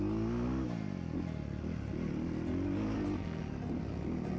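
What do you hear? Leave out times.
Dirt bike engine revving up and down as it is ridden, the pitch rising and falling with the throttle.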